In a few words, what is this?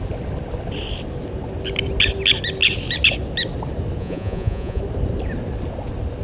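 bird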